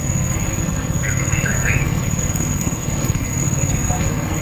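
Riverside ambience: insects droning steadily on one high thin tone over a low rumble, with a few short bird chirps about one and a half seconds in.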